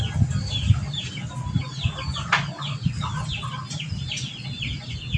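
Birds chirping busily, a steady stream of short falling peeps, over low irregular bumps, with one sharp click about two and a half seconds in.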